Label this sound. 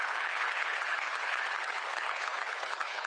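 audience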